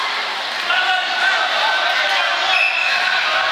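Spectators and coaches at a wrestling mat shouting and calling out over one another in a steady, unintelligible din of many voices.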